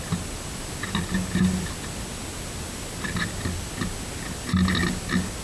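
Eurasian nuthatch pecking at suet crumbs on a wooden rail: irregular clusters of soft taps and knocks, the loudest a little after four and a half and five and a half seconds in.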